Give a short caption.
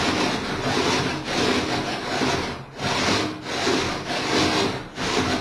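Motor-driven winches of a kite-control robot rig running, reeling line in and out back and forth, a rough mechanical whirr with frequent brief dips.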